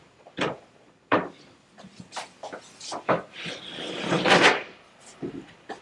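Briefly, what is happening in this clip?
High-gloss laminate MDF table leaves being set onto an expanding dining table and pushed into place. It makes a series of hollow wooden knocks and clunks.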